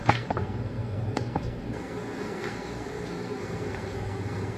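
A few sharp clicks and knocks of a metal scraper and wooden board being handled on a wooden worktable, bunched in the first two seconds, over the steady low hum of an electric fan.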